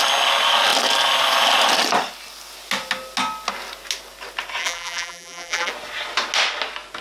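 Immersion blender whirring as it purées a frothy liquid in a cast-iron pot, cutting off abruptly about two seconds in. Several sharp knocks and clicks follow as the blender is lifted out, the loudest a single knock near the end.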